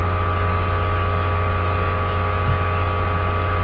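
Steady low electrical mains hum with a faint hiss and a thin, steady higher tone above it.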